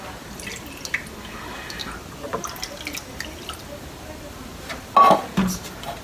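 Kitchen handling sounds. Faint taps, then one sharp knock about four and a half seconds in, then a brief splashing rush near the end as milk is poured into a bowl of cream of mushroom soup.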